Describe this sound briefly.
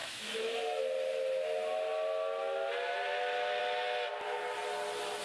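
Soviet L-class steam locomotive L-3055 hissing steam.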